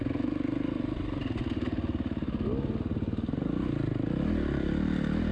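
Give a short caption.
Motorcycle engine running under load as it is ridden, its pitch rising and falling continually with the throttle.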